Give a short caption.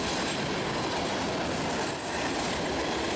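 Freight cars of a mixed train, centerbeam flatcars loaded with lumber and tank cars, rolling past close by, with a steady loud noise of steel wheels on rail.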